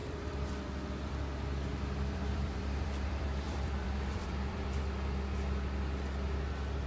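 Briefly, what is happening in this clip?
Komatsu PW180 wheeled excavator's diesel engine running at a steady speed, a constant low drone.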